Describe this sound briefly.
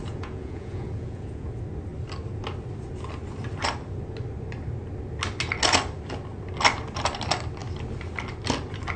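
Irregular plastic clicks and taps as a toy train's plastic tender is handled and its wheels are set onto plastic track.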